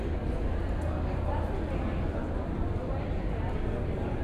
Athens, Syntagma Square - entrance to metro platforms on Syntagma Square
binaural. late afternoon. lots of people on the station going towards and from the platforms. (sony d50 + luhd PM01bins)
6 November 2015, ~18:00